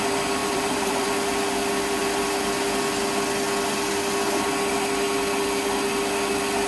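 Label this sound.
lathe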